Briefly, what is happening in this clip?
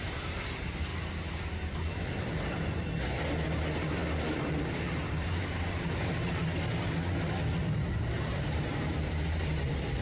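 Departing LIRR diesel train led by a DM30AC locomotive, running with a steady low rumble of engine and wheels on rail.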